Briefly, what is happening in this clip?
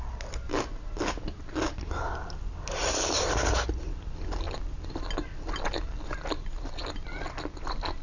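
Close-miked eating: crisp crunching and wet chewing of fried noodles and raw cucumber slices, in many short bites.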